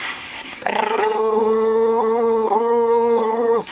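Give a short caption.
Shaggy dog howling: three long, held howls, each wavering slightly in pitch, with short breathy gaps between them.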